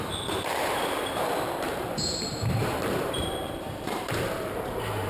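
Squash ball being served and rallied: several sharp smacks of racket on ball and ball on the walls, echoing in the squash court, with short shoe squeaks on the wooden floor.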